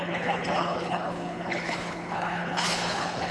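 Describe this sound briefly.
Badminton rackets striking a shuttlecock in a large echoing sports hall.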